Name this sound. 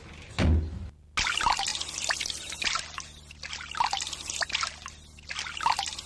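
running water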